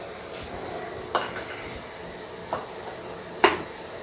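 Mostly near silence with three faint metal clicks, the last and loudest near the end, as a piston held in a ring compressor is handled and set down onto the cylinder bore of a Triumph TR6 engine block.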